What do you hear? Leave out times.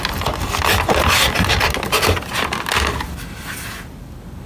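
Hands and a power cord rubbing and scraping against a portable CD player's plastic casing, with a run of sharp clicks.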